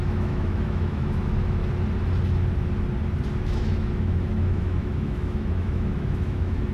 Calgary +15 Steven Ave bridge
sound of the bridge on the +15 walkway Calgary